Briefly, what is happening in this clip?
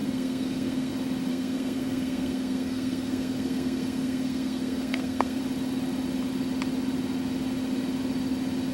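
Steady machine hum held at one constant pitch.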